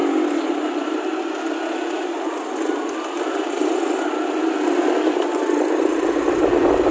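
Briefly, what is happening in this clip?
Motorcycle engine running while riding.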